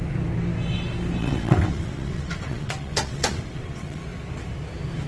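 A metal ladle clinking and knocking against a large chickpea cooking pot and serving plates, a few sharp strikes, the loudest a little under two seconds in, over a steady low rumble.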